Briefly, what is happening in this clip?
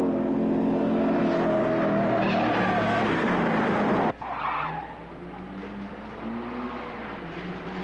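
Car chase: car engines revving hard and tires squealing, the pitch climbing and falling as the cars accelerate and corner.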